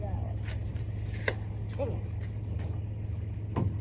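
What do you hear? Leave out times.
An engine idling steadily with an unbroken low hum.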